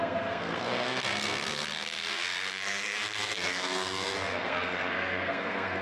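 A pack of Honda NSF250R single-cylinder four-stroke race bikes at high revs passing the trackside microphone. The sound swells about half a second in as they come close, and the pitch falls as they go by, a little before the end.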